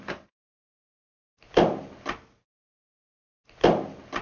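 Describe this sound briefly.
A heavy knock or thud with a short ringing tail.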